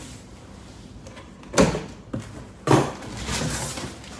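Rummaging in a cardboard shipping box: a few sharp knocks and thumps, about two and three seconds in and again near the end, with rustling of packaging between them.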